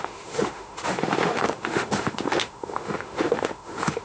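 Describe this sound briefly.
Stiff white foam packing end cap being pressed and rubbed back into place around a boxed ASIC miner: irregular crunching and scraping with scattered sharp clicks.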